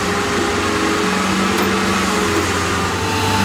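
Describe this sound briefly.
Watson truck-mounted auger drill rig running under load while drilling a 12-inch concrete pier hole. The engine note dips and climbs several times as the load on the auger changes.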